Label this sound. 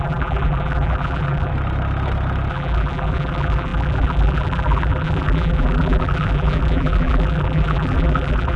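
tractor engine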